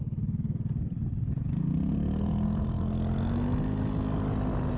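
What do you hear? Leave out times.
GY6 150cc four-stroke single-cylinder scooter engine pulling away from a stop.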